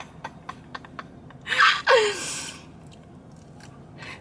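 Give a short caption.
A person biting into and chewing a large burger.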